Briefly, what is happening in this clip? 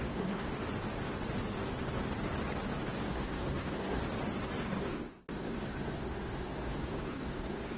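Steady, high-pitched chorus of chirping insects used as background ambience.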